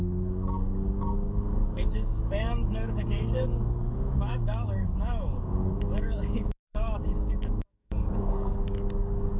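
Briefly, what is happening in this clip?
Subaru BRZ's flat-four engine heard from inside the cabin while driving.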